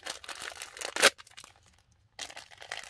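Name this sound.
plastic packet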